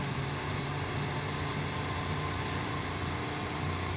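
Electric blender running steadily, blending a batter of soy milk, cornstarch and frozen spinach, and switched off at the very end.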